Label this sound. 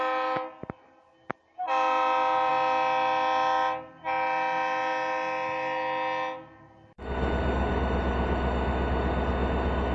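train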